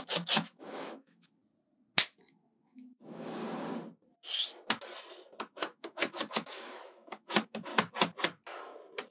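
Small magnetic balls clicking sharply as strips of them are snapped onto a magnetic-ball structure: quick runs of clicks, a pause, and a second-long rush of noise about three and a half seconds in.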